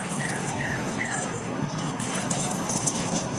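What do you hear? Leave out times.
A dog whining: two rising whines.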